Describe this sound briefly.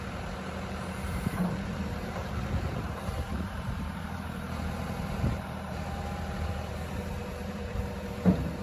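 Wacker Neuson SW21 skid steer's 74 hp Kohler diesel running steadily.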